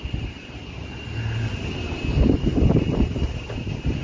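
Golf cart driving over paving, with a rumble that grows louder after about two seconds and a steady high whine throughout.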